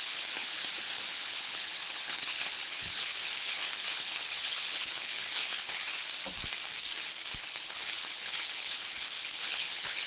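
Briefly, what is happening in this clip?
Food frying in hot oil in a pan.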